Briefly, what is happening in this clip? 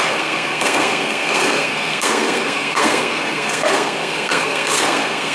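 Two metal spatulas striking and scraping on a steel ice-cream cold plate as milk and crushed chocolate wafer are chopped and spread.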